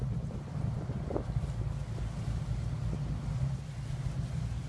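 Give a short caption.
A motor yacht's engines running steadily at low speed in a low rumble as the boat cruises slowly, with wind buffeting the microphone.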